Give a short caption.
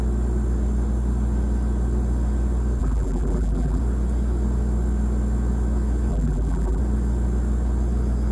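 A steady low hum with a faint hiss, unchanging throughout, with no other sounds.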